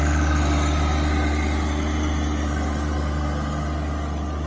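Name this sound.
tractor engine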